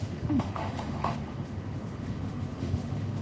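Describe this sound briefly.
Indistinct voices of people talking at a distance over a low outdoor street rumble, with a few short knocks.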